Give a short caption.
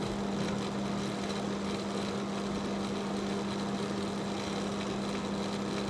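A steady, even hum with one strong low tone and fainter higher tones, unchanging in level.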